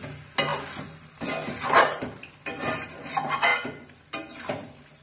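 Spatula scraping and stirring chicken pieces in thick curd gravy in a metal wok, a scraping stroke about every second, with the food sizzling in the pan.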